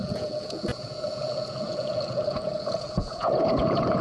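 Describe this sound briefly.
Scuba diver's exhaled air bubbling out of a regulator underwater, heard as muffled gurgling.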